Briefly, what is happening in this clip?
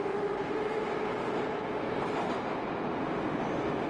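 Metro train accelerating out of an underground station.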